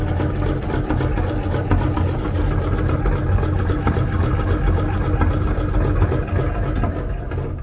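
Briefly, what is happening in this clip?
Motor-driven meat grinder running steadily, its auger crushing Orbeez water beads through the cutting plate.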